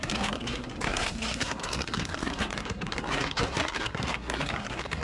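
Plastic potato-chip bag crinkling and crackling in a stream of quick, irregular clicks as it is handled in a vending machine's wire spiral, over a low steady rumble.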